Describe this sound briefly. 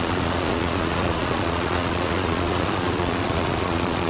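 Boat running at a steady speed: the motor's steady low hum under a loud, even rush of churning wake water.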